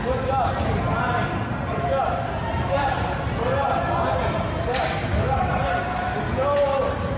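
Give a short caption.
Young players' voices chattering in a large indoor hall while soccer balls are touched and kicked on artificial turf. A few sharper ball thuds stand out along the way.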